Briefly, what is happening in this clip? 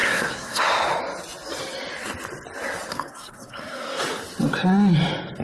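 Cloth rustling and handling noises as a trouser leg is opened to expose an injured lower leg: several soft, scratchy bursts.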